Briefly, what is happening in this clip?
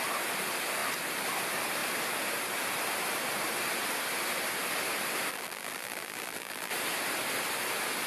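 Steady rush of running water, like a small waterfall or water feature pouring into a pond.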